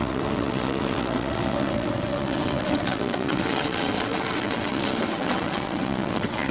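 Caterpillar excavator with a demolition grapple tearing apart a wood-frame building: the machine's engine runs steadily under continual cracking and crunching of timber and debris, with scattered high squeals.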